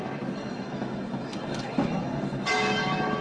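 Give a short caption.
Church bells ringing.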